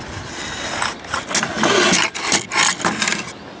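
Handling noise: scraping and several sharp knocks between about one and three seconds in, as the opened metal kWh meter is handled on a wooden table.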